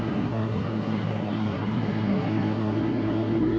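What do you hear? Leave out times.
Zontes G155's single-cylinder engine running under way, heard from the rider's seat along with wind and road noise. The engine pitch drops and climbs again several times as the revs fall and rise.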